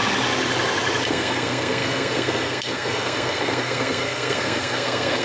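Steady whirr of small cooling fans with a low hum, and one sharp click nearly three seconds in.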